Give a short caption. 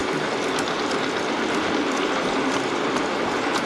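Large-scale model train running on brass track, its motor and gears whirring and its wheels clicking steadily over the rails.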